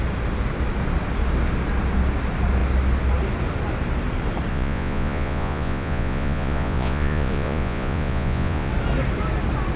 聚葉里, Zhongshan District - soundwalk
Walking through the different streets, Traffic Sound, Motorcycle sound, Various shops voices, Binaural recordings, Zoom H4n + Soundman OKM II